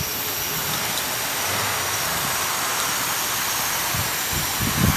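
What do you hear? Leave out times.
Steady hiss, with a few soft, low thumps scattered through it.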